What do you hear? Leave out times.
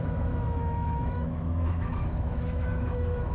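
A large engine runs steadily, most likely heavy digging or hauling equipment.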